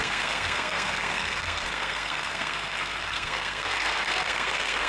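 Theatre audience applauding at the close of a performance; the applause swells suddenly louder about four seconds in.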